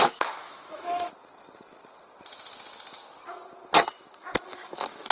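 Spring-powered airsoft sniper rifle, a Tokyo Marui VSR-10, firing: two sharp cracks about four seconds apart, then a quick run of clicks and knocks near the end.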